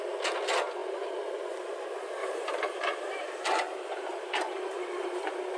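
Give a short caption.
JCB 3DX backhoe loader's diesel engine running steadily, heard thinly with no low rumble, with scattered sharp clanks and knocks from the working machine.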